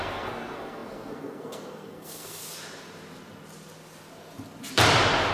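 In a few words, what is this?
weightlifting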